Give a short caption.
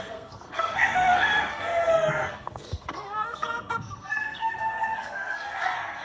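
Several gamefowl roosters crowing one after another, the crows overlapping into a near-continuous chorus.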